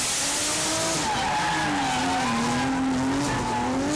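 Nissan drift car sliding sideways with its engine held at high revs. The engine pitch wavers as the throttle is worked, dips, then climbs again near the end, over the continuous hiss and squeal of the spinning rear tyres.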